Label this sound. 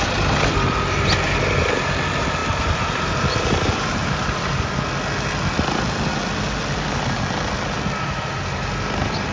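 tractor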